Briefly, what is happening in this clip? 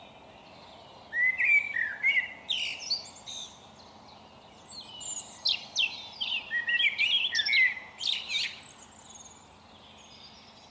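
Songbirds singing in about four bursts of quick chirps and warbling trills, with pauses between them, over faint steady background noise.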